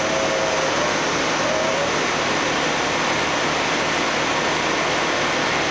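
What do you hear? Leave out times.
60-inch Campbell vertical CNC grinder running, coolant spraying over the wheel head and workpiece: a steady, even hiss.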